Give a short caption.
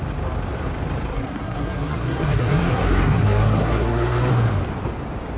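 A London black cab drives past over steady street traffic noise.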